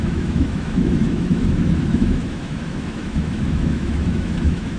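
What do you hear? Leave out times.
A long, deep rumble of thunder over steady rain hiss.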